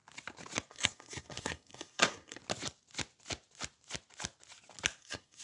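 Tarot deck being shuffled by hand: a steady run of sharp card snaps, about four a second.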